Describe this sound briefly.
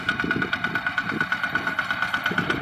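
Single-cylinder diesel engine of a Kubota two-wheel walking tractor running while pulling a loaded trailer, with a steady, rapid chugging beat.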